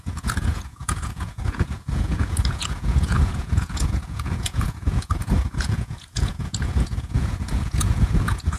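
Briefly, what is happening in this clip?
Close-miked crunching and chewing of crisp biscuit sticks, bite after bite in an irregular run of crackly clicks.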